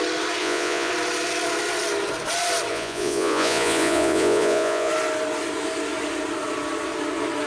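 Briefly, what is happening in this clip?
A passenger train passing close by.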